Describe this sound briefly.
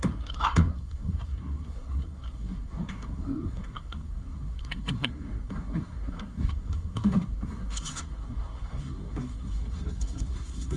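Close-miked makeup application: scattered clicks and taps of cosmetic cases and tools, with brush and sponge rubbing on skin, over a steady low hum.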